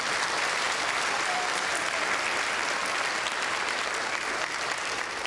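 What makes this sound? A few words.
audience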